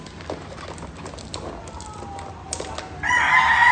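A rooster crowing: one long, loud call starting about three seconds in, over light clicks and rustles of cardboard being handled.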